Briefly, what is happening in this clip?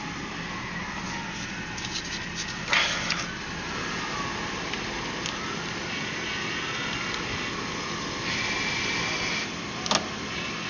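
A car engine idling with a steady low hum, heard from the driver's seat with the window down.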